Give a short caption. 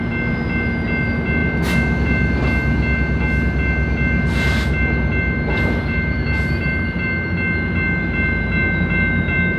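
A train running by with a low diesel rumble, a few sharp clicks and a steady high whine for about the first two-thirds.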